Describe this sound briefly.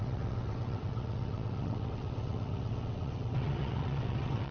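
Livestock truck's engine idling steadily with a low, even hum.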